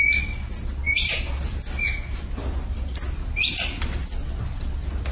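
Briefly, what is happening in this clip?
Scattered short high chirps.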